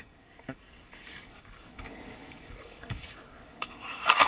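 Hard plastic IWB holster handled on a bench: a few faint, scattered clicks and taps, then a short cluster of louder plastic clicks and rattles near the end.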